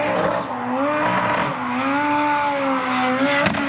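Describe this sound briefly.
Drift car engine revving, its pitch rising and falling again and again as the car slides, with tyres screeching.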